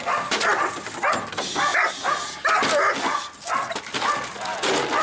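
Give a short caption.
Dog barking rapidly and over and over, agitated at a decoy during protection training while straining and lunging on its leash.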